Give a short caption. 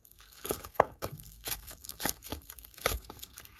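Glossy and foam-bead slime being pulled, squeezed and folded by hand: irregular sticky clicks, crackles and pops, with foam beads crunching.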